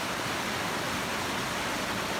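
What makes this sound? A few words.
creek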